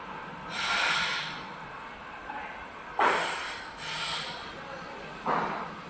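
Steady machine hum of a mold workshop, broken by four short hissing bursts, each under a second long.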